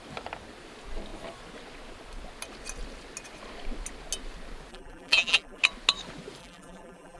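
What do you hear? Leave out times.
Scattered light clinks and clicks of small hard objects being handled.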